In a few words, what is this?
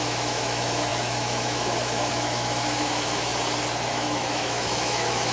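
belt grinder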